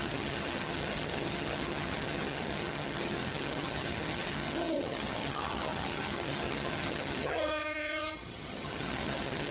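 Steady rushing of the FlowRider's high-speed sheet of water pouring over the wave surface. About seven and a half seconds in, a horn sounds once at one steady pitch for just under a second.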